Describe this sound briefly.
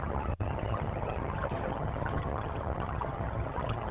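Steady rushing of a shallow river running over stones.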